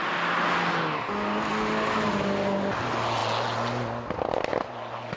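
A car's engine and exhaust at speed, the engine note holding and then shifting up and down in pitch. In the last second or so it breaks into quick stutters.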